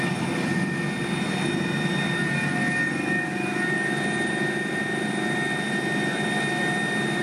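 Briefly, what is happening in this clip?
Helicopter cabin noise in flight: a steady engine and rotor drone with high, constant turbine whines over it.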